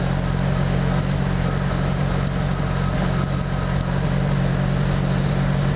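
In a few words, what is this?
motorcycle engine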